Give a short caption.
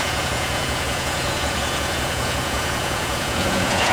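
Engine idling on a bagged 1946 Ford pickup while its air-ride suspension airs up from laid out on the ground.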